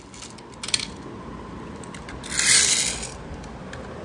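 Die-cast Tata 407 toy tow truck rolling along the floor with a toy car in tow: a low rolling rumble with a few light clicks in the first second and one loud scrape, lasting under a second, about two and a half seconds in.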